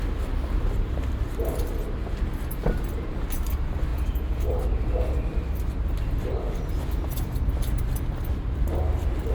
Ascolto il tuo cuore, città, I listen to your heart, city, Chapter CXXXII - "Two years after the first soundwalk in the time of COVID19": Soundwalk
"Two years after the first soundwalk in the time of COVID19": Soundwalk
Chapter CLXXXVIII of Ascolto il tuo cuore, città. I listen to your heart, city
Thursday, March 10th, 2022, exactly two years after Chapter I, first soundwalk, during the night of closure by the law of all the public places due to the epidemic of COVID19.
This path is part of a train round trip to Cuneo: I have recorded the walk from my home to Porta Nuova rail station and the start of the train; return is from inside Porta Nuova station back home.
Round trip are the two audio files are joined in a single file separated by a silence of 7 seconds.
first path: beginning at 6:58 a.m. end at 7:19 a.m., duration 20’33”
second path: beginning at 6:41 p.m. end al 6:54 p.m., duration 13’24”
Total duration of recording 34’04”
As binaural recording is suggested headphones listening.
Both paths are associated with synchronized GPS track recorded in the (kmz, kml, gpx) files downloadable here:
first path:
second path:
Piemonte, Italia, 10 March 2022